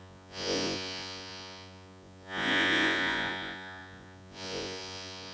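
A woman breathing deeply and audibly during a yoga side bend: three long breaths about two seconds apart, each starting sharply and fading away.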